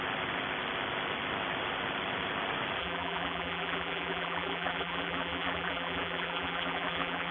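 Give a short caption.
Shortwave receiver static: steady band hiss in an upper-sideband voice channel with no signal present, a few faint steady low tones running under it.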